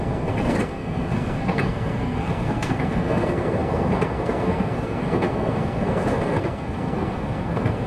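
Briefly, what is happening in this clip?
JR 223 series electric train running at speed, heard from inside the car: steady rumble of wheels on rail, with scattered sharp clicks as the wheels pass over rail joints.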